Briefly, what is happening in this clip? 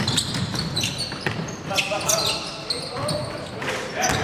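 Basketballs bouncing on a hardwood gym floor during a game, the dribbles and impacts mixed with players' shouts and voices throughout.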